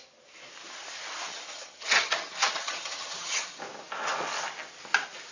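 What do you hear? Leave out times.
Rustling and movement noise with a run of sharp knocks and clicks, among them a wall light switch being flicked off.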